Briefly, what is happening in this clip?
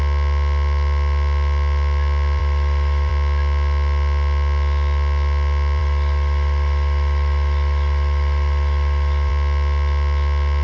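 Steady electrical hum: a strong low drone with many fixed higher tones above it, unchanging throughout.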